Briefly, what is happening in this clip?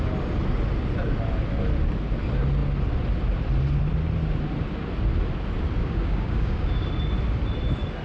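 Busy city-street traffic: a steady low rumble of passing cars and buses.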